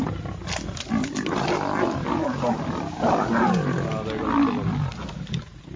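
Lions growling as the pride attacks a leopard: near-continuous deep growls that die down near the end.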